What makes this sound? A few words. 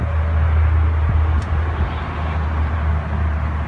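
background noise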